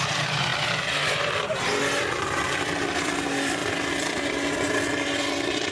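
Nissan Patrol's engine running hard under load as the SUV drives across a sand dune face, steady and loud, with a hiss of sand thrown up by the tyres.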